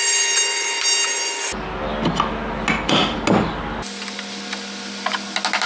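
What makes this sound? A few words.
hammer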